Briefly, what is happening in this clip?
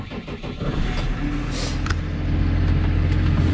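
Case IH Puma tractor's diesel engine starting from inside the cab.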